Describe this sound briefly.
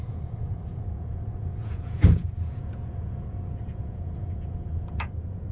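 Steady low hum of a coach's idling engine heard from inside the cabin.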